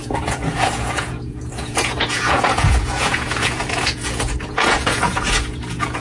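Paper pages of a picture book rustling as they are handled and turned, with a short, sharp page flap about four and a half seconds in, over a steady low hum.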